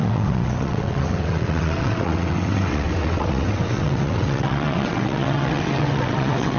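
Street traffic noise: motorbike and car engines running as they pass, a steady low hum with no break.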